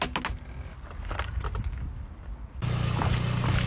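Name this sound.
car tyre crushing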